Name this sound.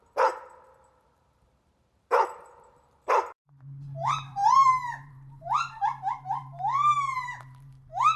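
dog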